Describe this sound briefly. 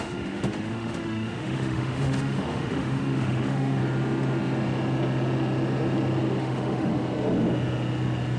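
Land Rover engines revving and labouring off-road in mud and on a steep bank, the pitch rising and falling, over several abrupt cuts. The last stretch is a steady engine drone.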